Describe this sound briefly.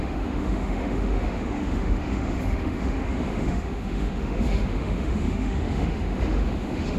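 Interior sound of a Moscow metro 81-740/741 articulated train running.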